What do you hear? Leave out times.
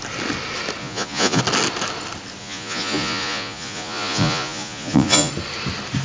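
Three-week-old Leavitt bulldog puppies scuffling and crawling over each other close by, a run of soft rustles with scattered clicks and knocks.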